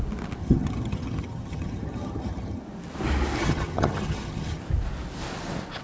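Marker writing on a whiteboard: scratchy strokes with a few low knocks against the board, and one sharp click near the end.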